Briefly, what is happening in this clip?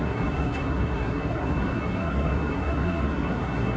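Inside the cabin of an Airbus A320-214 in its climb, beside its CFM56-5B engine: a steady roar of engine and airflow with a cluster of steady tones over it. The tones are the fan's buzzsaw note at climb thrust.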